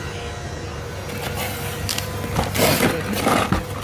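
Packaging being handled: rustling, scraping and a few sharp knocks from about halfway through as a small cardboard box is worked out from between foam packing inserts in a carton. A faint steady hum underlies it.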